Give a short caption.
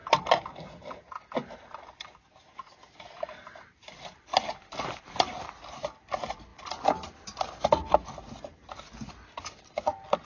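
Brass pipe fittings and a pressure switch clicking and scraping as they are handled and threaded together by hand: scattered, irregular light clicks and knocks.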